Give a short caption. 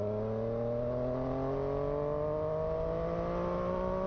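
A big motorcycle's engine pulls under throttle.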